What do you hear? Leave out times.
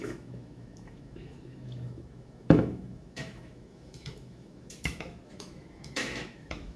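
Mukbang eating sounds: chopsticks clicking and knocking against a noodle bowl, with scattered softer eating noises.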